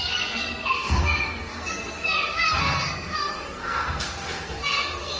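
Children's voices and shouts at play, high-pitched and in short phrases, with a few dull thumps.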